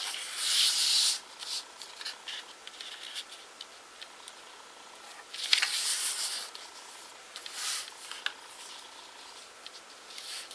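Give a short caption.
A sheet of origami paper being handled and folded by hand: faint scattered crinkles and taps as it is moved and creased.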